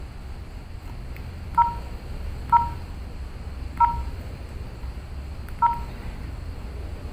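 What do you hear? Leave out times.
Nokia 3806 keypad tones: about twenty short two-tone beeps, one for each key press, at irregular intervals as the phone's menus are stepped through.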